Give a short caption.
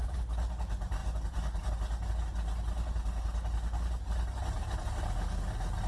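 Small-block Chevy 350 V8 of a 1990 Camaro idling steadily, heard at the tailpipes of its true dual exhaust with freshly fitted Thrush Turbo mufflers.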